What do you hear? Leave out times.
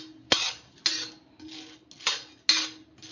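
Metal spatula scraping across an iron tawa, stirring green cardamom pods as they dry-roast: about eight short scrapes in quick succession, with one sharp clink among them.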